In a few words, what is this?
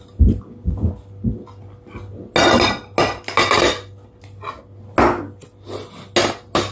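cutlery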